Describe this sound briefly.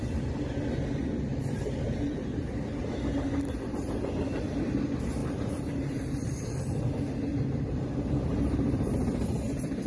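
Double-stack intermodal freight train's well cars rolling past: a steady rumble and clatter of steel wheels on the rails.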